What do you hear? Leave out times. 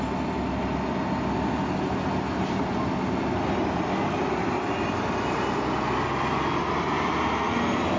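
Transit bus engine and drivetrain running steadily as the bus pulls slowly past at close range.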